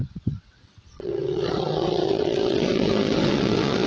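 A few clicks and knocks of wires being handled, then a motor vehicle's engine that comes in, swells to its loudest about three seconds in, and begins to fade near the end as it passes.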